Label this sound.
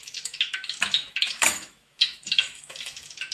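frying oil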